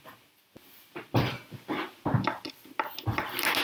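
Rummaging and handling sounds as a packet of bass bridge saddles is fetched and handled: irregular rustles and knocks, ending in a quick run of sharp clicks and rattles of the small metal parts.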